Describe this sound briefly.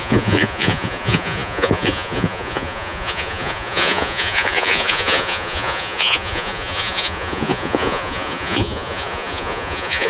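Hands handling a drilled branch candelabra and white candles on a wooden plank table: scattered knocks, scrapes and clicks.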